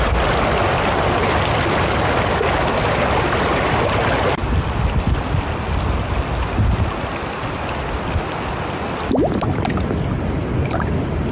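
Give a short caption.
Small mountain stream running over rocks.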